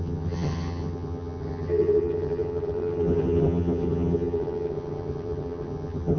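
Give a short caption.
A deep, steady horn sounds two long blasts.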